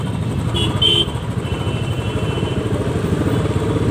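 Motorcycle engine running in stop-and-go city traffic, with short, loud horn honks near the start and about a second in. After that the engine sound grows gradually louder.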